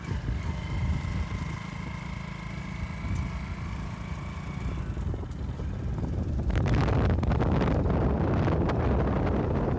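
A motor vehicle moving at road speed: a steady low engine rumble with a faint steady whine, and wind buffeting the microphone, growing louder and rougher about six and a half seconds in.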